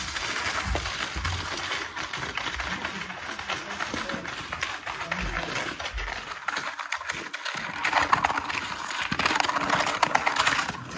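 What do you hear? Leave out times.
Chickens clucking.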